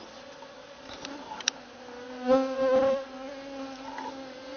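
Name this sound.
insect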